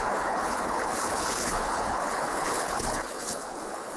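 Loud rustling and knocking from something handled right at the microphone, with a few sharper knocks; it drops quieter shortly before the end.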